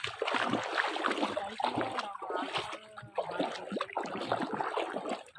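Bare feet wading through ankle-deep water, splashing with each step, ending as the wader reaches the bank partway through.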